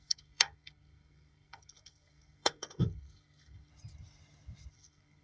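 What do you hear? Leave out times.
Wrench and metal parts clicking and clinking against the rocker arms of a Cummins NT855 diesel engine during tappet setting (valve and injector adjustment).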